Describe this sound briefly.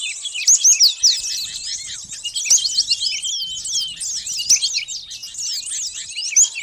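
Cinereous tit (gelatik batu) calls played as a bird-trapping lure: dense, rapid, overlapping chirps and chattering, high-pitched.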